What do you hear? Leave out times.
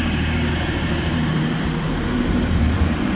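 Class 185 diesel multiple unit pulling out of the station, its underfloor diesel engines working under power with a deep rumble and a faint high whine. It grows louder as more of the train passes.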